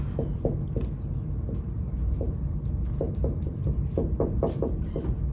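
Writing on a board during a lecture: a series of short, scratchy strokes in bursts, busiest a little after the middle, over a steady low room hum.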